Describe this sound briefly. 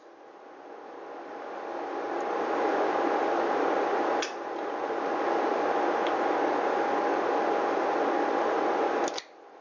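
Electric fan running steadily with a faint whine, broken by a few sharp clicks from the Xikar guillotine cigar cutter being worked to clip the cigar's cap. After each of the first clicks the hum sinks and slowly swells back.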